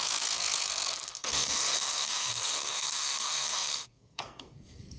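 Milwaukee cordless electric ratchet running under load, turning a chain breaker's pressing bolt to push a pin out of a motorcycle drive chain link. It runs steadily, dips briefly about one and a half seconds in, runs again, and stops about four seconds in.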